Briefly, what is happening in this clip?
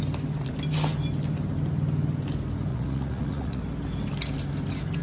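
Scattered small clicks and taps of a raccoon's claws against a china plate and a wooden table, over a steady low hum.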